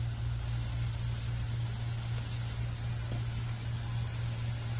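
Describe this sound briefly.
Steady low hum of a running motor or fan over a faint, even hiss.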